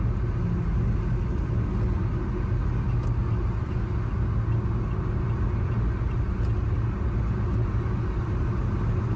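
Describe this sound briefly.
Steady low rumble of a car's tyre and engine noise heard from inside the cabin while cruising on a highway.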